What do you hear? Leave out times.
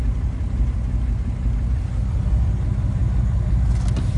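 Pickup truck engine idling steadily, heard from inside the cab.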